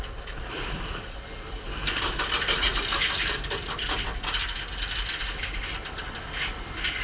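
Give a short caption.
Fishing boat deck gear running at sea.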